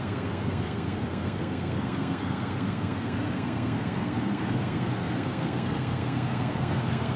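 Steady background noise: an even hiss over a low hum, like distant traffic or machinery.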